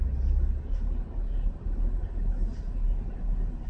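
Low steady rumble of an idling car heard from inside its cabin, the car standing in a queue.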